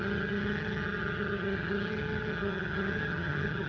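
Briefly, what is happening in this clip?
Snowmobile engine running at speed, its pitch wavering with the throttle.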